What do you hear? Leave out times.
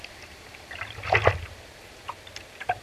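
Small swells lapping and slapping against a floating longboard close to a camera mounted on its nose, with irregular sloshing splashes over a deep rumble.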